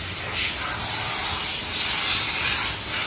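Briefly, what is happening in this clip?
Compressed air hissing from a hand-held blow gun on a coiled air hose, blowing water off a washed car, swelling and easing in uneven bursts.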